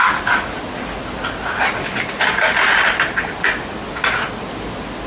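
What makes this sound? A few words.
clicking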